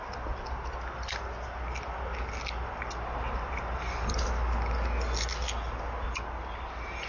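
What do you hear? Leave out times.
A ripe Sweetheart lychee's brittle skin being cracked and peeled by hand.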